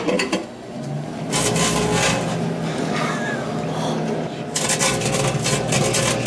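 Microwave oven door shut and its keypad pressed with a few clicks, then the oven running with a steady hum. About four seconds in, a rapid crackle of sharp ticks joins the hum as sparks start inside the oven around the can of pop.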